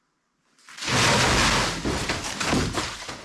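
After about a second of near silence, a sudden very loud burst of banging and thudding noise, dense with rapid knocks, that keeps going.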